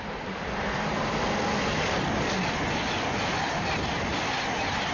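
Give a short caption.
Great Western Railway Hitachi IET trains running through a station, with the rush and clickety-clack of wheels on rail.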